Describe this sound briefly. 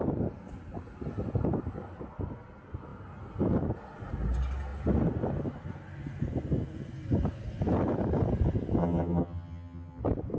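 Road traffic at an intersection: a low hum of nearby cars with engine tones.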